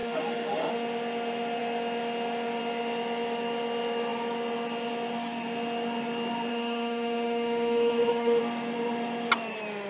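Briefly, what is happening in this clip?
Electric juicer's motor running with a steady whine.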